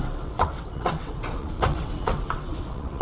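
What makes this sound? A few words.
hammer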